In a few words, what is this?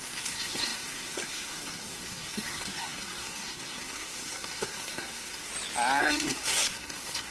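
voices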